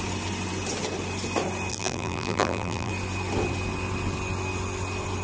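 Automatic plug-tray nursery seeding line running: a steady motor hum with a faint high whine, and a few sharp clicks and knocks in the middle.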